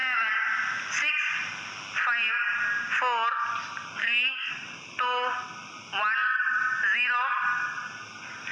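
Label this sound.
rocket launch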